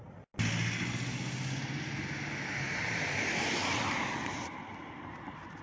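A car passing close by: tyre and engine noise swelling to a peak about three and a half seconds in, then fading as it drives away. It follows a brief break in the sound near the start.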